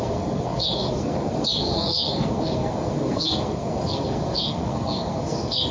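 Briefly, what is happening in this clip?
House sparrows chirping.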